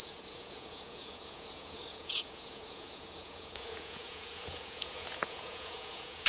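Night insects, likely crickets, trilling in a steady high-pitched chorus at one unchanging pitch. Near the end there is a short rustle.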